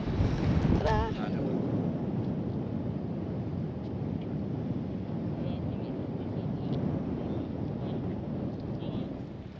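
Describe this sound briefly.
Wind buffeting the microphone, with a short voice.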